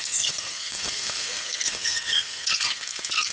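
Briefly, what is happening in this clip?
Plastic body shell of a DJI Phantom 4 drone being handled and pressed together.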